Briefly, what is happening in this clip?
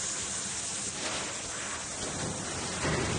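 Servo hydraulic press running in a noisy workshop: a loud, steady rush of machine noise.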